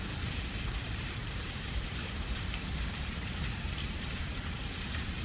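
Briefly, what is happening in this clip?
Steady low outdoor rumble with a faint hiss above it, even throughout with no distinct events.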